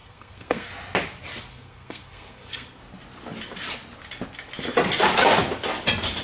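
Tools and parts being handled: scattered light knocks and clatter, with a longer, louder burst of clatter about four and a half seconds in.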